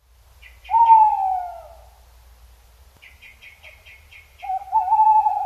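Tawny owl hooting: a long falling hoot about a second in, then after a pause a longer, wavering hoot.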